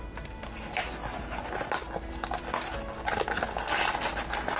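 Small cardboard blind box being opened by hand: sharp snaps of the card flap and tab at about one, two and nearly three seconds, then rustling of card and packaging as the contents are slid out near the end.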